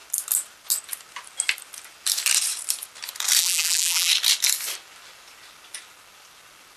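Clear plastic bag of charm straps crinkling and rustling as it is handled, with a few light clicks of small parts before it; the crinkling is loudest from about three to four and a half seconds in.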